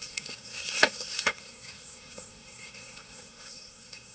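A metal spoon clinking and scraping on an enamel plate as lontong is cut out of its banana-leaf wrapping, with rustling of the leaf and two sharp clinks about a second in. Crickets chirp in a steady pulsing rhythm throughout.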